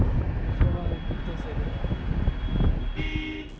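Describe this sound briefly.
Wind buffeting the microphone, with road rumble, from a car moving along a highway.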